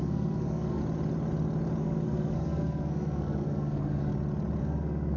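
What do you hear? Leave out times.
BT-13 Valiant's Pratt & Whitney R-985 nine-cylinder radial engine running steadily.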